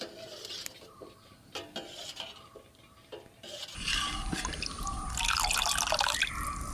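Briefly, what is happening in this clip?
Thin tomato rasam being ladled up and poured back into a stainless-steel pot, with splashing and dripping. It starts as scattered quiet drips.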